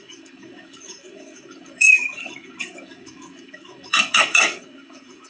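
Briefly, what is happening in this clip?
Spatula scraping and tapping against a kadai while a thick chicken curry is stirred: a few separate clinks.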